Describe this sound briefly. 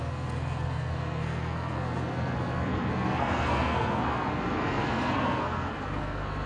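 Ferrari 599 GTO's V12 idling.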